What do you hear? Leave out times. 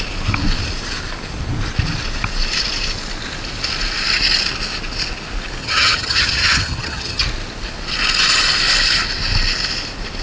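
Skis sliding and scraping over packed snow in repeated surges of hiss as the skier turns, with a few faint clicks.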